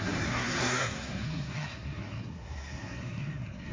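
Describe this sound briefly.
Dirt bike engines revving up and down over a steady low rumble, the pitch rising and falling several times.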